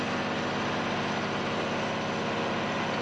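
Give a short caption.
Engines running steadily from a gas-powered core drill and a truck-mounted vacuum excavator during coring.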